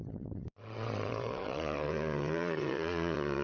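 About a second of rough, wind-like noise, then after a sudden cut a motorcycle engine running hard under load as it climbs a steep dirt slope, its pitch wavering up and down.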